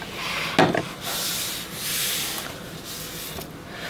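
A single sharp plastic knock just under a second in as the Citrus Slice border punch cartridge is put down on the cutting mat, followed by soft rubbing sounds of hands and card stock.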